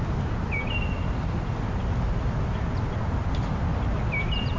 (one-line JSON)
{"title": "Nordheimer Ravine - Walkers in the Nordheimer Ravine", "date": "2020-05-25 18:00:00", "description": "People walking in the Nordheimer Ravine, one of Toronto's ravines made when the last ice age ended and Lake Algonquin drained.", "latitude": "43.68", "longitude": "-79.41", "altitude": "151", "timezone": "America/Toronto"}